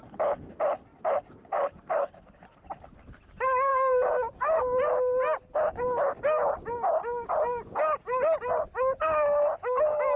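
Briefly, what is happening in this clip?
Beagles giving tongue as they work a rabbit's scent line.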